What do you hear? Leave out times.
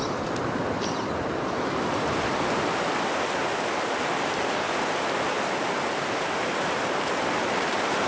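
Fast river current rushing over rocks: a steady, even rush of flowing water.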